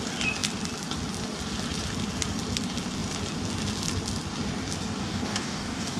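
Propane burners of a Blackstone flat-top griddle running on high: a steady, faint rush of flame with scattered light ticks and crackles.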